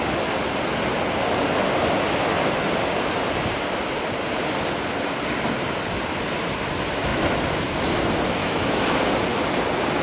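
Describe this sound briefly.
Ocean waves breaking and surf rushing over rough water, with wind buffeting the microphone.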